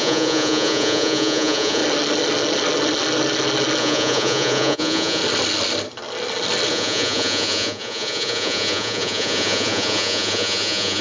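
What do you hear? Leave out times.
Woodturning lathe spinning a cast epoxy-resin and cassette-tape blank, with a hand-held turning tool cutting into it: a steady scraping hiss over the lathe motor's hum.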